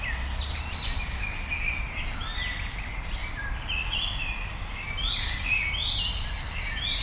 03:45 Berlin, Wuhletal - wetland / forest ambience
14 June 2021, 03:45